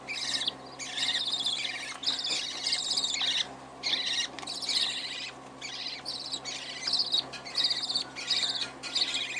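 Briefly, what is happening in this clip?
Budgerigars chirping.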